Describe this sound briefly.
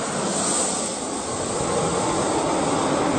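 Jet airliner engines close by as planes pass low on landing approach: a loud rushing noise with a high whine, changing abruptly a couple of times between aircraft.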